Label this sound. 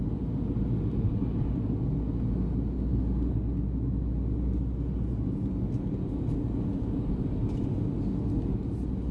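car engine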